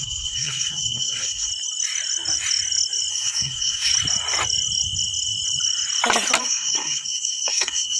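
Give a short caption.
Night insect chorus of crickets, chirring steadily at two high pitches, the higher one with a fast pulse. Over it come scattered rustles, footsteps and a few sharp knocks as a plastic jar is carried and handled.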